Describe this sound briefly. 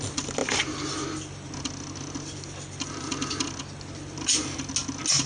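Handling noise over a steady low hum.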